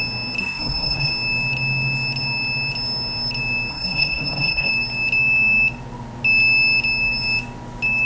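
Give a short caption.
Handheld EMF meter sounding its alarm.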